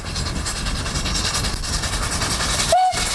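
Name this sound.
steam whistle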